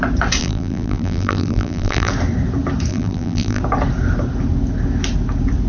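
Foil retort pouch crinkling as it is squeezed, with soft squishing of beef ravioli in sauce sliding out onto a steel tray; scattered crackles over a steady low hum.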